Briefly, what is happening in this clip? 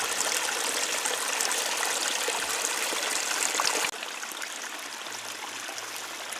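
Stream running.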